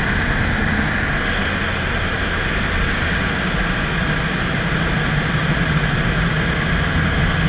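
Steady engine drone and road noise inside a BMW 5 Series (F10) sedan being driven at speed, heard from the cabin.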